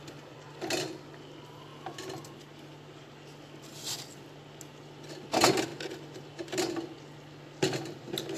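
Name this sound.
frost scraping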